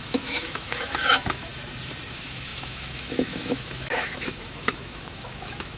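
Minced garlic sizzling in oil in a metal wok, a steady hiss, with scattered scrapes and clicks from a metal ladle stirring it.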